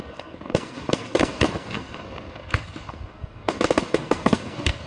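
Aerial fireworks bursting: a run of sharp bangs and cracks, scattered at first, then a rapid cluster of cracks from about three and a half seconds in.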